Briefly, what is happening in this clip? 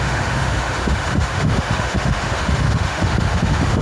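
Ford engine idling under the open hood, with a misfire and a ticking that the owner places under the valve covers.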